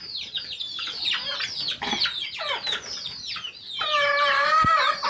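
Chickens calling: many short, high chirping calls that fall in pitch, one after another. About four seconds in, one longer drawn-out call stands out as the loudest sound.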